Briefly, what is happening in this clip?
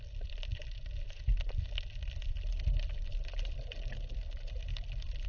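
Underwater ambience picked up by a submerged camera: a steady, muffled rush and rumble of moving seawater with faint crackling clicks.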